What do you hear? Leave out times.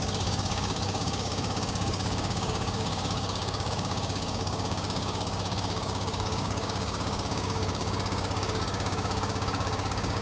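A boat's engine running steadily while the boat is under way, an even note that does not change.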